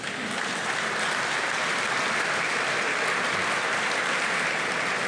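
Audience applauding. The clapping swells up within the first second and then holds steady.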